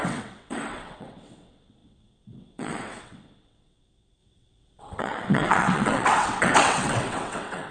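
Table tennis ball knocking off bats and table, with a ringing echo of a big hall. A couple of lone knocks come first, then a gap of about two seconds, then a quick run of hits in a rally.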